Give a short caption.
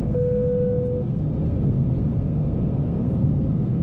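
Airbus A320 cabin noise on takeoff and initial climb: the jet engines at high thrust give a loud, steady low rumble heard from inside the cabin.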